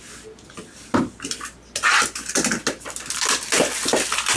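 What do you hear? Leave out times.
Card packaging handled and opened by hand: a few sharp clicks.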